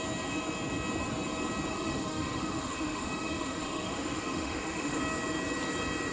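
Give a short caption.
Jet aircraft turbines whining on an airport apron: a loud, steady rush with several high whining tones held throughout.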